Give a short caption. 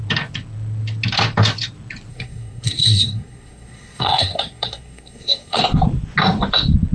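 Irregular clicks and rattles in short clusters.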